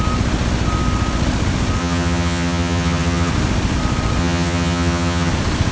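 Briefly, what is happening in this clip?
Oilfield drilling-mud solids-control equipment running: a loud, steady machinery noise with a strong low hum, as drilling mud flows over the shale shaker screens.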